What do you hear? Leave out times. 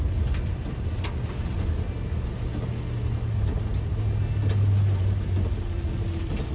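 Cab of a 1981 Chevrolet K10 pickup driving in heavy rain: a steady engine and road drone, with rain on the glass and a few sharp ticks.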